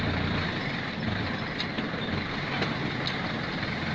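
Jeepney engine running steadily, a low hum under even mechanical noise, heard from on board.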